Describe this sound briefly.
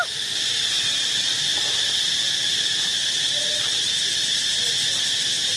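Steady, dense insect chorus, a high shrill buzzing that holds an even pitch.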